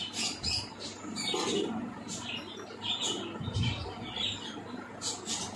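Raw bone-in mutton pieces set down one by one into an empty aluminium pot: a few soft thumps of meat on the metal and many short sticky clicks from the handled raw meat.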